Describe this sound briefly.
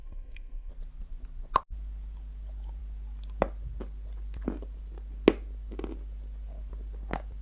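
Close-miked chewing of a marshmallow dipped in cream.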